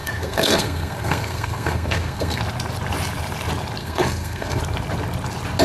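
A steel spoon stirring chicken in thick masala in a clay pot, with about five short taps and scrapes of the spoon against the pot over a faint steady sizzle.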